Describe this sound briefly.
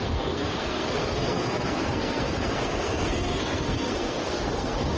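Surf washing onto a sandy beach, with wind buffeting the microphone in low gusts.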